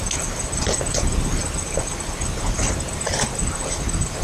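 Scattered light taps and rustles of a paper model pistol being handled and turned in the hands, over a faint steady high-pitched whine.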